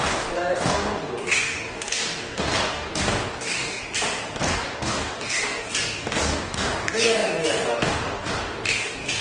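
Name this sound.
body percussion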